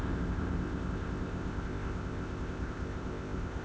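Steady low rumbling hum with a fast, even pulsing and a faint hiss above it: background room noise in a pause between words.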